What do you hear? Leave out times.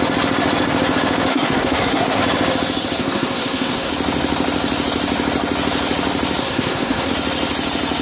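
Single-cylinder diesel engine running steadily with a rapid chugging pulse, driving a circular sawmill blade through medang kuning wood.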